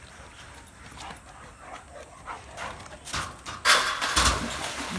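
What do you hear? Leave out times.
A large Presa Canario leaps into a shallow water trough.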